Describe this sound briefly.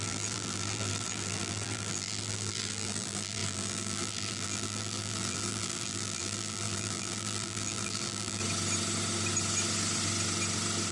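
OMP 400 cc hydraulic orbital motor running on a test bench driven by its hydraulic power unit: a steady mechanical hum with a faint whine.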